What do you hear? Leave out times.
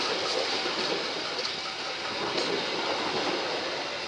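KAI passenger coaches rolling past close by: a steady rush of wheel and rail noise, with the wheels clicking irregularly over the rail joints.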